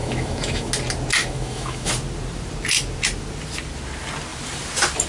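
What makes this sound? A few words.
action figure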